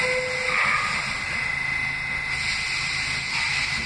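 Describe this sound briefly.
New York City subway N train arriving along the platform.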